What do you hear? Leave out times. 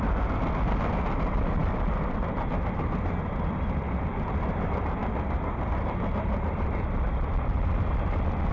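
Long freight train of tank cars, gondolas and boxcars rolling past close by: a loud, steady rumble of steel wheels on rail.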